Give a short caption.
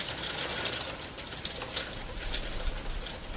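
Heavy rain pattering on a bedroom window, heard from inside as a dense stream of tiny ticks on the glass.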